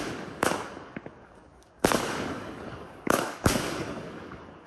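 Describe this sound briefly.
Consumer firework cake (200-gram, 16-shot) firing.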